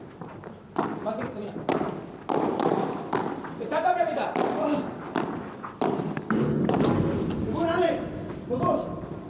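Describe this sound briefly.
A padel rally.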